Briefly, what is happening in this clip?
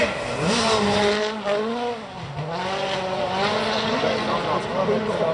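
Citroën C3 WRC rally car at full throttle.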